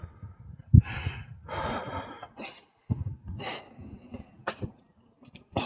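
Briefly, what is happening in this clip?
A cyclist huffing and puffing hard while pedalling uphill.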